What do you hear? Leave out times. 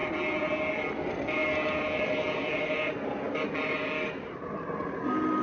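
O-scale model locomotives' onboard sound systems sounding diesel horn blasts in long and short sequences, each horn a different chord, over the running noise of the trains on the track.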